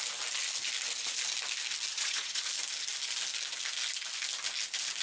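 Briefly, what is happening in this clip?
Small waterfall falling from a sandstone cliff overhang and splashing onto wet stones and gravel at its foot: a steady, high-pitched hiss of spattering water.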